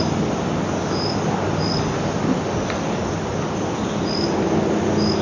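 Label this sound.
cricket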